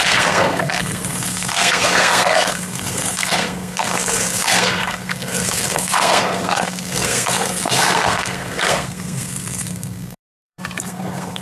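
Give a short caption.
Hands scooping, squeezing and crumbling dry red dirt in a plastic tub.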